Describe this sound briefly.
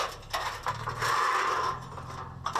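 A long painted sheet-metal strip being bent double by hand.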